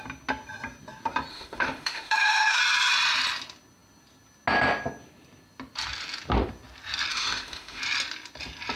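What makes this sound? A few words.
frying pan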